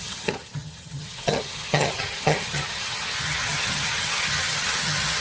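Spatula scraping and knocking against a kadhai as guar beans and onion are stirred and fried, with a few separate strokes in the first half. From about halfway a steady sizzle builds as chopped tomatoes go into the hot pan.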